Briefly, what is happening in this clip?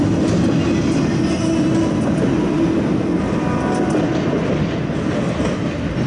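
Double-stack intermodal container well cars of a CSX freight train rolling past, steel wheels clicking over the rail joints.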